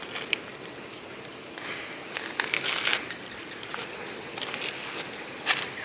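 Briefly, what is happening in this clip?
Scattered clicks and knocks of a hand-held camera being moved and handled.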